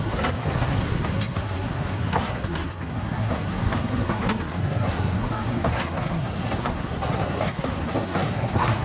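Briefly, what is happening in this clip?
Toy train running along its track, heard from an open carriage: a steady low rumble with scattered sharp clicks of the wheels and couplings.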